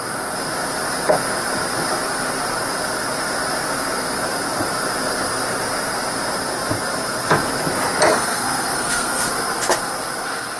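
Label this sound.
propane torch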